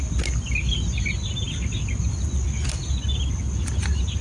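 Insects droning in a steady high tone and birds chirping, over a constant low rumble, with a few sharp clicks near the start, about three seconds in and about four seconds in.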